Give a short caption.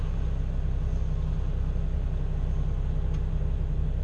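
Inside the cab of a 2012 Kenworth W900L on the road: its 600 hp Cummins ISX diesel runs at a steady low drone, mixed with road rumble.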